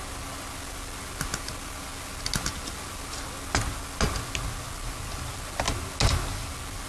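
A few irregular keystrokes and clicks on a computer keyboard, seven or so in all, the loudest about six seconds in.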